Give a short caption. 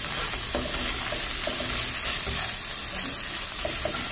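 Dried anchovies (dilis) frying with garlic and onion in shallow oil in a nonstick wok: a steady high sizzle.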